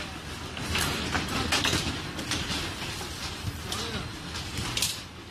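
Shoe factory floor din: a steady mechanical rumble with scattered sharp clicks and knocks from the work on the line, and voices in the background.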